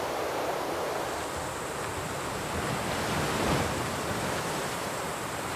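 Steady wash of surf on a sandy beach.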